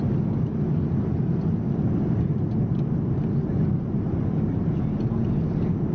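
Steady cabin noise of a Boeing 787-9 in cruise: an even, deep rush of airflow and engine noise with no breaks.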